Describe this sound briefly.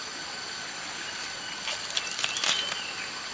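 Outdoor ambience.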